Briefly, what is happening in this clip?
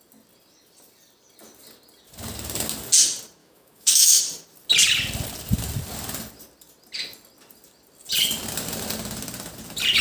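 Budgerigars flapping their wings in several separate bursts as they move on and off a bowl of grass, with a few short high chirps among them.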